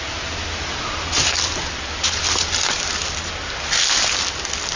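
Footsteps rustling through dry leaves and forest floor litter, a few steps in short bursts, the longest about four seconds in.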